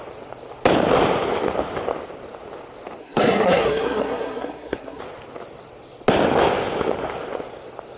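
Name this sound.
fireworks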